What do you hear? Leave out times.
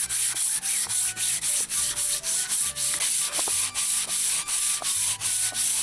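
240-grit sandpaper on a hand sanding block rubbed back and forth over a wooden cutting board: a continuous scraping in rapid, even repeated strokes. This is the medium-grit pass smoothing the board's rough surface.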